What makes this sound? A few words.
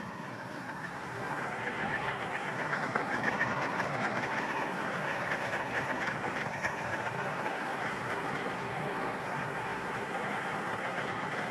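truck engine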